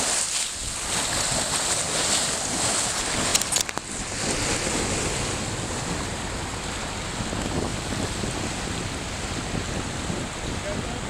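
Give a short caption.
Wind buffeting the microphone over rushing, splashing water where tidal currents collide around a boat.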